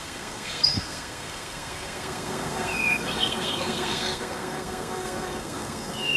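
A flying insect buzzing with a steady low hum that starts about one and a half seconds in and fades near the end. Short bird chirps come in a few times over faint outdoor background noise.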